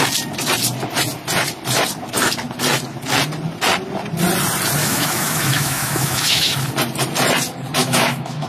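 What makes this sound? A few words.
scrub brush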